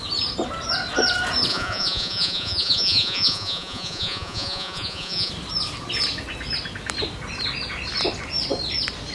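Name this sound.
animal call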